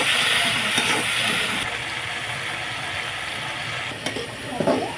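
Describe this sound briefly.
Onions and chopped tomatoes sizzling in hot oil in a steel kadai while a metal spatula stirs them.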